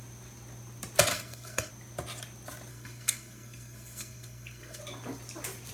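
A kitten knocking and scrabbling at a small cardboard box: one sharp knock about a second in, then a few lighter taps and scratches.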